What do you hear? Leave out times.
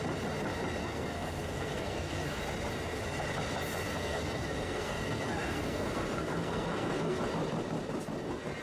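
Amtrak passenger train's Amfleet coaches and baggage car rolling past at speed: a steady loud rumble and clatter of steel wheels on the rails, with a faint high ringing from the wheels above it.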